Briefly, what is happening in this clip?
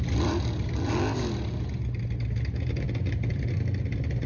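Motor-vehicle engine running loud and steady at the foot of a steep dirt hill-climb course.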